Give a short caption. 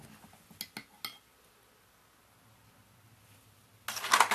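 Art supplies being handled on a drawing desk: irregular small clicks, taps and scrapes, with two louder stretches of scraping, ending with a colored pencil being turned in a small handheld sharpener.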